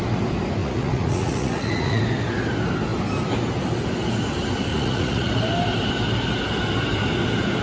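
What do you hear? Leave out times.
Tobu 50090-series electric train pulling away from a standstill, over the steady rumble of its running gear.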